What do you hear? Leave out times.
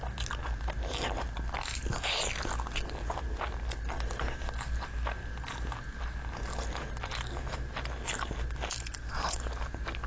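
Close-miked chewing and biting of spicy chicken and fried rice eaten by hand, with many short crunches and clicks.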